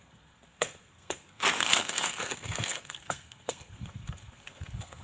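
Dry crunching and crackling, loudest for about a second and a half starting about one and a half seconds in, among scattered sharp clicks and a few dull low thumps.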